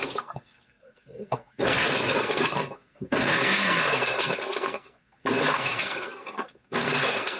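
Inexpensive countertop blender pulsed in five short bursts of about a second each, its motor spinning up and down as it grinds hard frozen berries.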